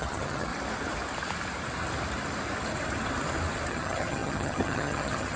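Steady rush of flowing river water, with a soft low bump about four and a half seconds in.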